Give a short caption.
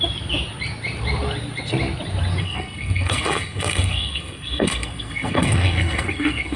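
A hoe chopping into damp soil.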